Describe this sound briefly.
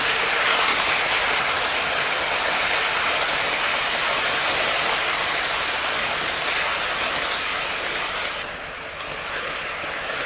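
N-gauge model trains running on track: a steady, hissy rolling rattle of wheels and motors.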